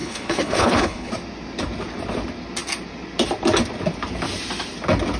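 Irregular light clicks and knocks of small plastic craft containers and tools being handled on a tabletop, the sharpest about a second in.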